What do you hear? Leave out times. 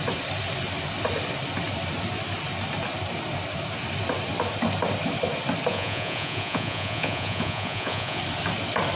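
Chopped onion sizzling steadily in hot oil while a wooden spatula stirs it, with scattered clicks and knocks of the spatula against the pan.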